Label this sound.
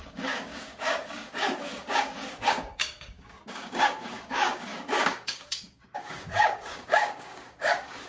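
handsaw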